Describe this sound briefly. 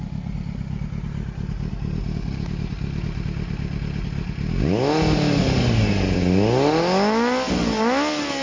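Kawasaki Z900's 948 cc inline-four engine idling steadily through an Akrapovič exhaust.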